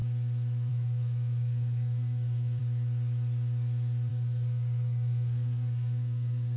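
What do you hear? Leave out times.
Steady low electrical hum with faint higher overtones, holding one pitch and level.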